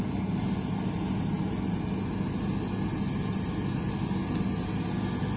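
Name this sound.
excavator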